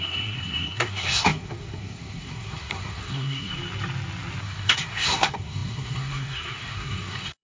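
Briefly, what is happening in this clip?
Chowmein noodles sizzling as they are stirred and tossed in a coated frying pan with a metal slotted spatula.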